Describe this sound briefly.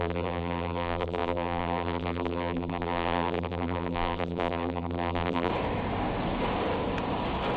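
Twin-screw extruder snack production line running: a steady, loud mechanical din of the machinery and conveyors, with a faint steady whine.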